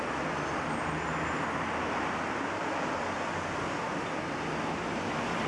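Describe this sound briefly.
Busy road traffic passing.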